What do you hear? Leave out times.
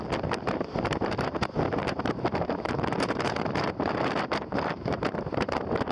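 Wind rushing over the microphone of a moving car, over the car's road and engine noise, with frequent brief gusts.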